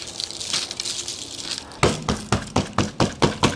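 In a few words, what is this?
spice shaker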